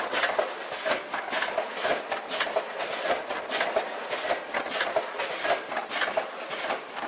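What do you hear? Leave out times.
Vertical form-fill-seal snack packaging machine running, a continuous fast clatter of many small clicks and knocks from its bag-forming, sealing and cutting mechanism.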